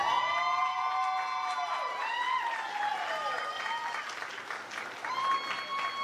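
Audience applauding and cheering, with long high-pitched calls that slide downward and clapping that thickens in the second half.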